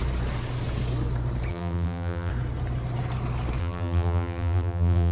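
A sportfishing boat's engine droning at a steady low pitch under a constant rush of wind and water noise.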